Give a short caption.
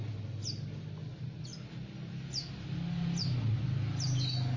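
A young caged songbird chirping over and over, short high notes that each slide downward, coming singly and in quick clusters.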